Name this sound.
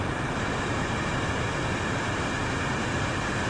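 waterfall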